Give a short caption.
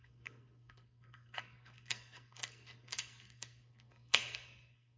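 Crab leg shells being cracked and snapped apart by hand: clusters of sharp cracks and crunches.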